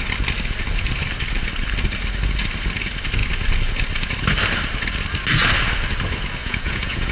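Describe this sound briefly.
A ground-level firework cake firing, about ten sharp reports at irregular intervals, some in quick pairs, over a steady hissing crackle.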